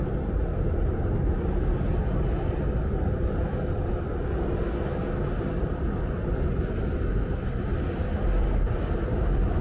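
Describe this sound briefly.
Car ferry's engines running with a steady low rumble and hum as the vessel comes in to dock.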